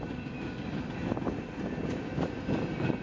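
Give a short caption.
Freight train cars (boxcars and center beam flat cars) rolling past on steel wheels: a steady heavy rumble with clacks now and then from the wheels on the rails, and a thin, steady, high-pitched squeal.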